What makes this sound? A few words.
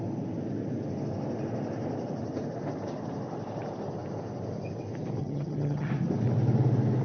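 truck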